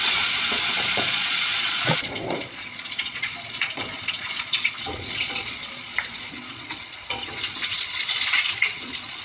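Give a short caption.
Tofu frying in hot oil in a wok.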